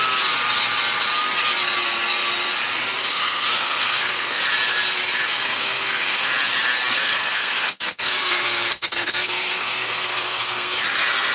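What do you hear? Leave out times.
Corded angle grinder running against a thick drilled steel slab, grinding its surface, the motor's pitch dipping and wavering as it is pressed on and eased off. The sound cuts out completely for short moments several times.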